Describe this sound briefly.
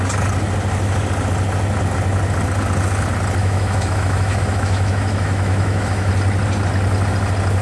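Engine of a truck-mounted forklift running steadily with a deep hum while it lifts a pair of one-ton quarry blocks off a flatbed trailer.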